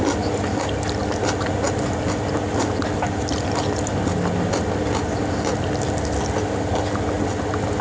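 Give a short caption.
A person eating a meal of rice, jengkol and fried chicken by hand close to the microphone.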